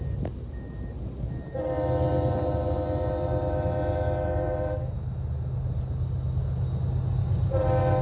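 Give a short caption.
Freight train's diesel locomotives sounding a multi-note air horn: a long blast, a short one, another long and a short.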